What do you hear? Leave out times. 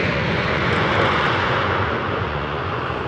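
Low, steady car-cabin rumble.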